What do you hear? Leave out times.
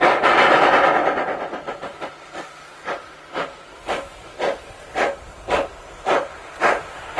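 Exhaust of a class 25NC steam locomotive working slowly.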